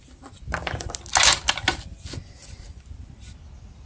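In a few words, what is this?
rifle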